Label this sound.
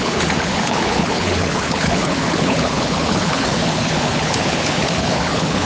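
rain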